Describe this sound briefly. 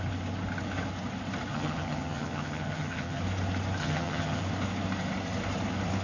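Kubota DC70 Plus rice combine harvester running as it cuts through the crop: a steady diesel engine drone with machinery noise, growing steadily louder as it comes closer.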